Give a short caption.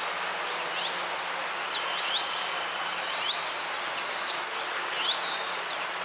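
Small songbirds chirping and trilling over the steady rush of a babbling brook, a woodland ambience recording.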